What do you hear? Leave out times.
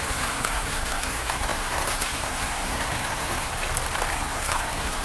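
Steady rain falling on several kinds of surfaces, with scattered louder drops landing close by.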